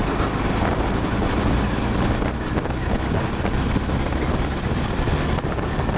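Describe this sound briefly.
A 13 hp kart engine running steadily under load as the kart laps the track, heard from the driver's helmet microphone with wind buffeting over it.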